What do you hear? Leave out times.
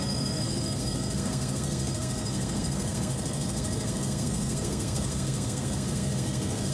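Bell 206B3 JetRanger in flight, heard from inside its doors-off cabin: a steady turbine whine with a constant high tone, the main rotor's low steady sound, and wind rushing through the open doorways, on approach to land.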